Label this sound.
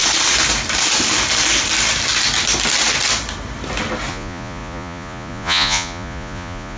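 bag packing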